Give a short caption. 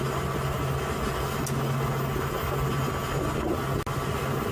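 Fishing boat's engine running steadily with a low hum, with a few faint clicks.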